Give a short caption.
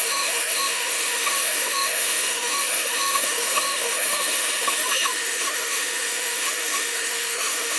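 FDM 3D printer running a print: the stepper motors whine in shifting pitches as the print head moves, over a steady hum from the hotend's cooling fan.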